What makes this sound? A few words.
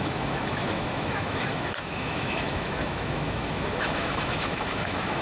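outdoor ambience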